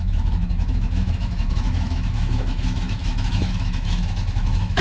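A 1966 Pontiac GTO's 389 V8 idling steadily. A brief sharp click near the end.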